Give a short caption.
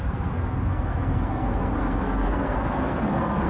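Road traffic: a motor vehicle passing close.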